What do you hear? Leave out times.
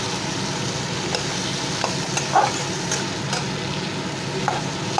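Hilsa fish head and diced brinjal sizzling as they fry in mustard oil in a metal kadai, with a metal spatula scraping and clicking against the pan as they are stirred.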